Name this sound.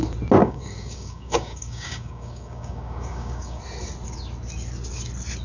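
hand saw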